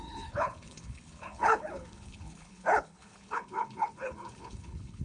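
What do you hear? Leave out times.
Several dogs barking and yelping in a small scrap among the pack.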